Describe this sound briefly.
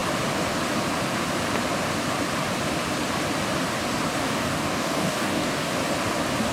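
Steady rushing noise, an even hiss that does not change.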